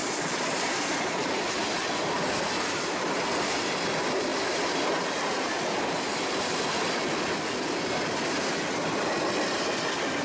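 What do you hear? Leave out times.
Freight cars of a Norfolk Southern train rolling past close by: a steady, loud rolling rattle of steel wheels on rail, with repeated clacks.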